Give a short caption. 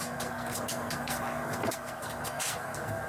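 CNC router being set up to zero its bit with a touch plate: a steady machine hum.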